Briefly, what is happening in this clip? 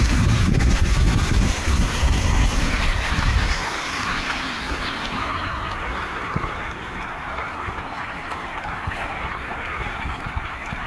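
Shallow stream water trickling and gurgling over stones.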